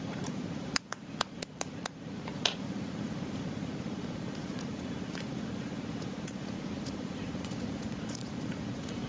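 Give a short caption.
A boiled egg's shell cracked and peeled by hand.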